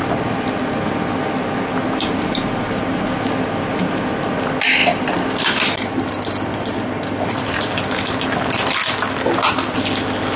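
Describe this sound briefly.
Pot of noodle broth bubbling on the boil with a steady low hum underneath, broken by several sharp clicks and knocks.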